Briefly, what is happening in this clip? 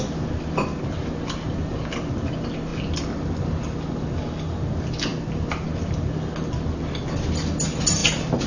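Eating sounds close to the microphone: chewing and crunching in short bursts, with forks clicking against plates and bowls, over a faint steady low hum.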